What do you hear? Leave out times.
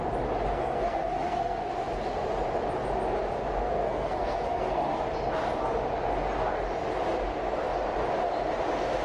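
Steady running noise heard from inside a moving SEPTA Market-Frankford Line subway-elevated car (an M-4 car), from its wheels on the rails, with faint repeated clicks over the rail joints.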